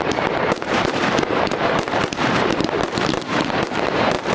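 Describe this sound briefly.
Fireworks display: a dense, steady barrage of aerial shell bursts.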